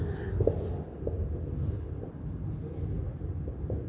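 Marker pen writing on a whiteboard: faint strokes and small taps as an arrow and a word are written.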